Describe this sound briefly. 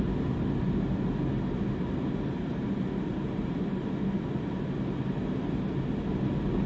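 Steady low rumble of a car's engine and tyres heard from inside the cabin while driving.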